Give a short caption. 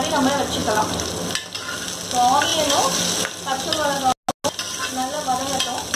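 Sliced onions and green chillies sizzling in hot oil in an aluminium pressure cooker, sautéing, while a steel ladle stirs them, scraping and clicking against the bottom of the pot.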